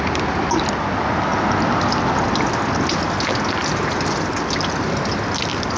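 Water sheeting off a freshly waxed car panel: a steady wash of running water with a few sharp drips and splashes, the clearest a little before the end.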